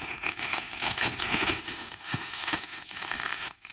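Bubble-wrap and plastic packaging crinkling and crackling as it is pulled open by hand, dying away near the end.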